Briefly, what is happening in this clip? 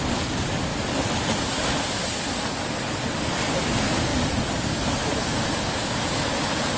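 Rough sea surf breaking continuously against a rocky lava shoreline.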